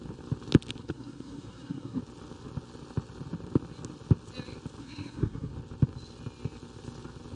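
Scattered soft knocks and bumps at irregular intervals, one sharper click about half a second in, over a low background with faint voices about halfway through.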